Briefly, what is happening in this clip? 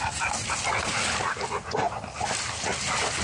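Two Rottweilers chewing and tugging at a dead branch in long grass: scattered twig crackles and grass rustling.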